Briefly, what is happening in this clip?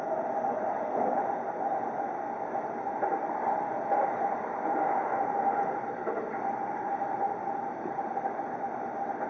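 Chuo Line commuter train running at speed, heard inside the passenger car: a continuous rumble of the wheels on the rails with a steady whine over it.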